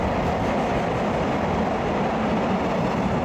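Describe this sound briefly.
Container freight train running through the station.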